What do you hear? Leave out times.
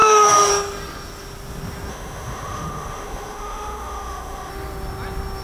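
Small radio-controlled pylon racer model plane making a fast pass.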